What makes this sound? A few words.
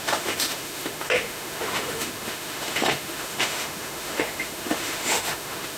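ladder work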